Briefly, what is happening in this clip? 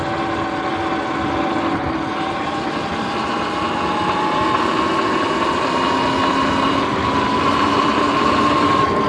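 Sur-Ron X electric dirt bike's motor and chain drive whining under way, the pitch following road speed.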